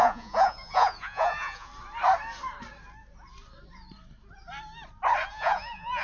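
Alaskan Malamute giving excited short yips and barks in quick runs, with whiny calls that bend up and down between them: an excited, playful greeting of another malamute. A run of about four yips at first, a quieter whining stretch in the middle, then another run near the end.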